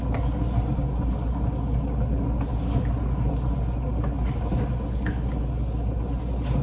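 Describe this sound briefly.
Pot of curry soup simmering on the stove while a wooden spoon stirs through it: a steady liquid sound with scattered small clicks.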